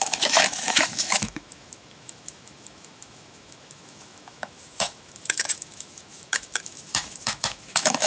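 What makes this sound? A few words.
glitter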